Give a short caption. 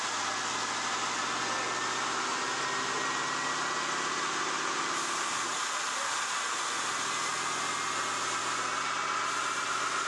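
2011 Ford Mustang GT's 5.0-liter V8 running loud and steady on a chassis dyno. Its pitch climbs slowly as the revs rise through a long pull.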